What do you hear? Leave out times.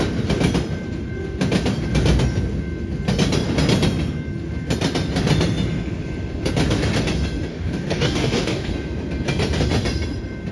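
Freight train's wheels banging across a cut-rail railroad diamond.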